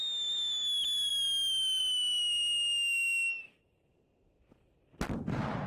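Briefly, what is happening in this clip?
Lit Lupo 26 firecracker: a faint fuse hiss.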